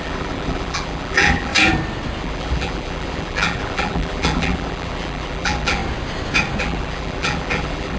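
Metal clinks and ticks from a wire mesh ring inside a beehive hair dryer hood being wrenched by hand, its spot-welded legs not giving way. There are two sharp clanks about a second in, then lighter clicks, often in pairs, every second or so.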